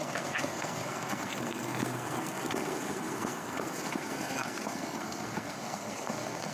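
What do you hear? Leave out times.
Small skateboard wheels rolling on asphalt with a steady rumbling hiss, mixed with scattered footsteps on the road.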